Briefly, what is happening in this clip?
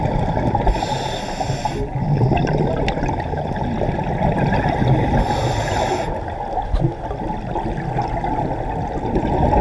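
Scuba diver breathing through a regulator underwater.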